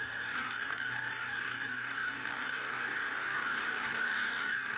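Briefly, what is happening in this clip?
Motorcycle engine running under way.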